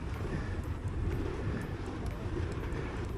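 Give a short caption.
Wind rushing over an action-camera microphone together with the tyre rumble of a mountain bike rolling along a trail, with a few faint clicks and rattles.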